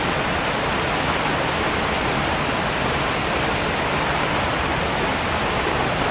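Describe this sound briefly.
River water rushing over rocks, a steady even wash of noise.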